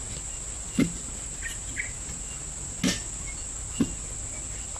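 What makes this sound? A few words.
digging bar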